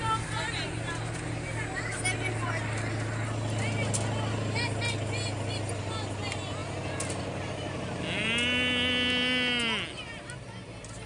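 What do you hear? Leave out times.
A motor vehicle's engine running with a steady hum.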